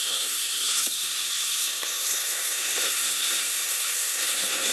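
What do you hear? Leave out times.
Small portable carpet spot cleaner running on its vacuum setting: a steady high-pitched motor whine with hissing suction as the nozzle draws detergent water back out of the car's carpet.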